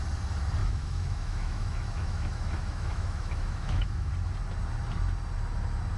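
Semi-truck's diesel engine idling, heard from inside the cab: a low, steady running with a few faint ticks.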